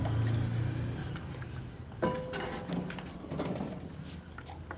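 Steel serving spoon clinking and scraping against a steel cooking pot while curry is ladled into a bowl, with one sharper ringing clink about two seconds in.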